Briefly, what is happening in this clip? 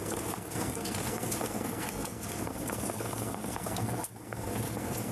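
Engine and road noise heard from inside the cab of a harness-racing starting-gate car driving down the track.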